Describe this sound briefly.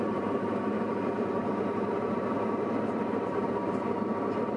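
Steady drone of a Diamond DA40 light aircraft's engine and propeller in cruise, heard inside the cabin.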